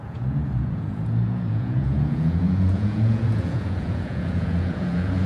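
A motor vehicle's engine running close by, growing louder about half a second in, rising a little in pitch and then holding steady.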